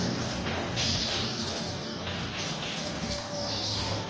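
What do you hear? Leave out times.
Chalk on a blackboard: a rapid series of short scratching strokes as small squares are drawn.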